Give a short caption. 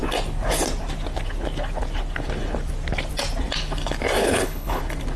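Close-miked eating of saucy noodles: soft wet chewing and mouth clicks, broken by a few louder slurps of long strands.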